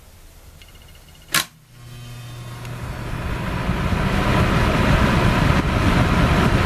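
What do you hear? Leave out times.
Patton HF-50 electric fan heater switched on at high with a click.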